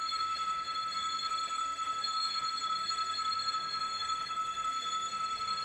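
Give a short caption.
Railway level-crossing warning bell ringing steadily without a break, signalling that a train is approaching and the crossing is closed.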